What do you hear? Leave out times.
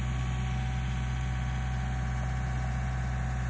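John Deere backhoe loader's diesel engine running steadily with a deep, even drone and no change in speed.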